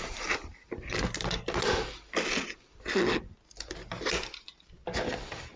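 Self-adhesive vinyl film rustling and crinkling in short bursts as the covered board and the utility knife and squeegee are handled, with a few light knocks.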